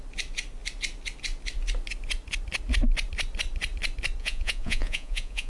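Hobby knife blade being scraped quickly back and forth across the palm of a hand to clean it, a fast, even run of faint, short scraping strokes, about seven a second.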